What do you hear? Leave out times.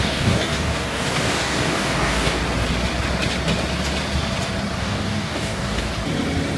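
Heavy diesel engine of a skid steer loader running close by.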